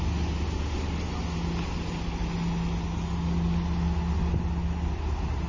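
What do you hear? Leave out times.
Engine of a moored harbour tugboat running steadily at idle.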